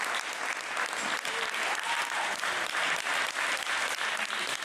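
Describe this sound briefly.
A roomful of people applauding, many hand claps overlapping densely.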